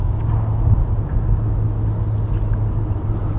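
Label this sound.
magnet splash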